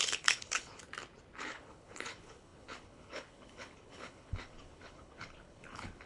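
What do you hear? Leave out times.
Close-miked chewing and crunching of crisp food, most likely forkfuls of shredded green papaya salad.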